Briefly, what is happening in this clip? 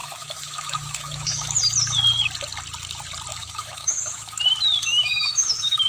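Brown-chested jungle flycatcher (SRDC) singing a long, busy run of short, varied chirps and quick trills over the steady trickle of a shallow stream.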